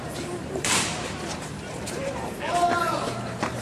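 Indistinct voices of people talking, with one sharp knock or slam just under a second in.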